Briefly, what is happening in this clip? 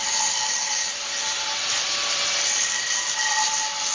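Angle grinder running at full speed with its disc grinding on a steel plate: a steady, harsh hiss over a constant motor whine.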